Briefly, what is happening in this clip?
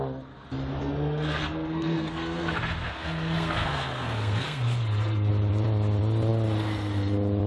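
Racing car engine running hard at high revs, its pitch dropping as the car slows and climbing again under acceleration several times.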